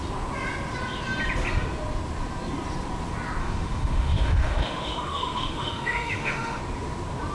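Yellow-vented bulbul calling: scattered short chirps, a quick run of about five high notes about halfway, and a brief cluster of rapid notes a little later. A faint steady tone runs underneath, with a low rumble about halfway.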